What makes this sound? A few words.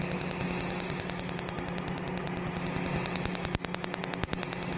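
laser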